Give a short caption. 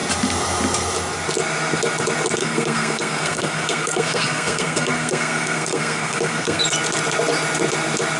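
Metal tools scraping and chipping at the broken back glass of an iPhone 8 Plus: a run of irregular small clicks and scrapes over a steady hum.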